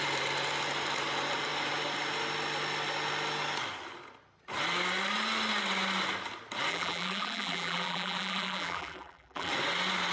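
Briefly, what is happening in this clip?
Electric countertop blender motor running as it grinds chunks of radish and fruit into a paste.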